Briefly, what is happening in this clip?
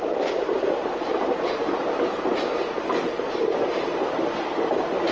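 Train rolling along jointed track: a steady rumble with the wheels clicking sharply over rail joints at uneven intervals.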